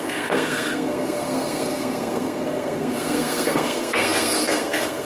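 Handling noise from a handheld camera in a small room: a steady background noise with a few sharp knocks, one about half a second in and two close together near the end.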